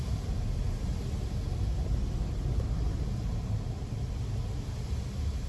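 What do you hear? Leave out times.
Car driving along a road: a steady low rumble of engine and road noise.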